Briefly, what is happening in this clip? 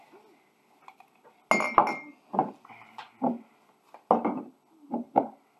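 Ceramic coffee mugs clinking and knocking against each other and on a wooden table as they are set down upside down and shuffled.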